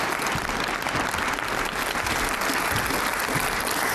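Audience applauding steadily: many hands clapping at once in a dense patter.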